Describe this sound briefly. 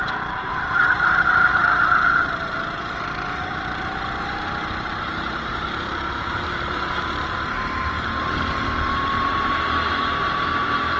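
Racing kart engine heard from on board, running at speed.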